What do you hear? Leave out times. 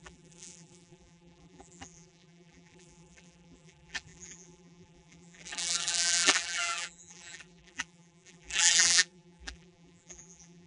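Handheld power drill boring holes through a plastic milk crate, run in six short bursts with the motor whine rising and falling in pitch as the trigger is squeezed and released, with small clicks between runs.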